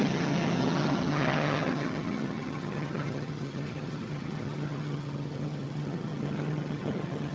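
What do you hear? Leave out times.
Twin piston engines of a B-25 Mitchell bomber droning as it comes in to land.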